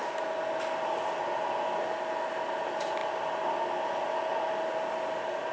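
A steady mechanical hum with a high, even whine, starting with a click.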